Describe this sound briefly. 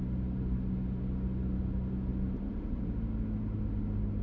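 Car engine running while driving.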